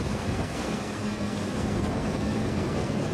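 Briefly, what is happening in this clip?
John Deere self-propelled forage harvester running under load while chopping corn for silage: a steady heavy drone with a few held whining pitches over it.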